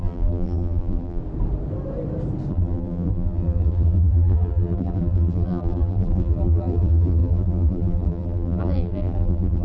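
Interior running noise of a Hong Kong MTR Light Rail car rolling into a stop: a low rumble from the wheels and running gear that strengthens about two and a half seconds in, with a steady hum over it.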